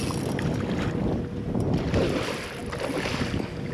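Wind buffeting the microphone over water noise, in uneven gusts, with a faint steady hum underneath.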